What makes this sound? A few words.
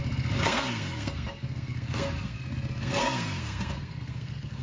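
motorcycle engine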